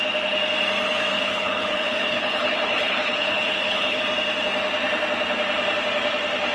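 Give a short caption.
Metal lathe boring out the inside of a steel tube with a boring bar for a bearing press fit: a steady whine of the running machine and the cut.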